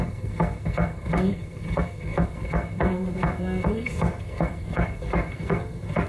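Kitchen knife chopping bitter melon on a cutting board: a steady run of sharp knocks, about three a second, with the last one near the end the loudest.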